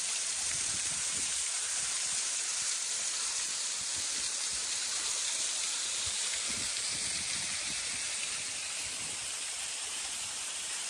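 A small waterfall's thin streams falling and splashing onto rocks: a steady rushing hiss.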